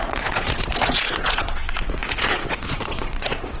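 Plastic seasoning sachets for instant fire noodles crinkling and crackling in the hands as they are torn open and squeezed out over the noodles, in many quick irregular crackles.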